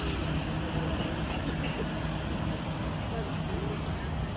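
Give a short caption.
Street ambience: a steady low rumble of traffic or an idling engine, with passers-by talking faintly here and there.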